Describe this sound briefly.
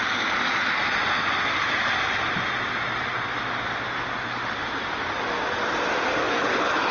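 Cars passing on a rain-soaked road, their tyres hissing through the water.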